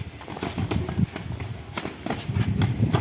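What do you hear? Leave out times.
Irregular light taps and scuffs from several boxers' footwork on paving and their padded gloves meeting as they trade counter punches.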